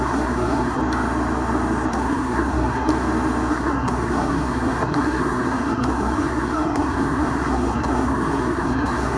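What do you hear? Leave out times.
Steady motor hum with rushing air from an airbrush painting setup, the spray booth's exhaust fan and the airbrush compressor running.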